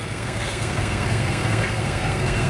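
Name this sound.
engine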